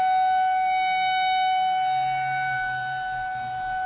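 Local fire department's siren sounding one loud, steady tone.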